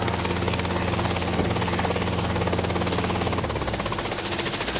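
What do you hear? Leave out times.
Light two-seat training helicopter hovering, its engine and two-bladed main rotor running steadily.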